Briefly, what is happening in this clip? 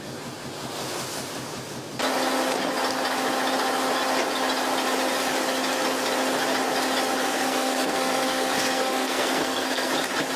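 Deck noise of a pole-and-line tuna fishing boat: a steady machine hum at one fixed pitch over a hiss of rushing water, with frequent sharp knocks and clicks.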